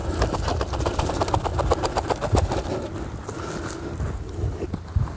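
Loose soil pattering and crackling as gloved hands work dirt from a metal sifter tray in around a bedded trap, a quick run of small crackles until about two and a half seconds in, then fainter scattered ticks.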